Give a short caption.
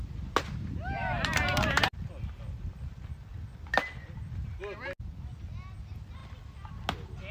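Youth baseball game.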